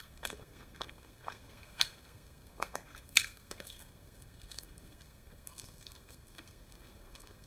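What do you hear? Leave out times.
Close-miked eating sounds of a person eating cheese pizza: irregular crunchy bites and wet chewing, with a few much louder bites scattered through.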